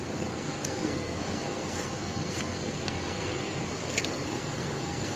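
Steady background hum and hiss of running machinery, with two faint clicks, one about half a second in and one near the end.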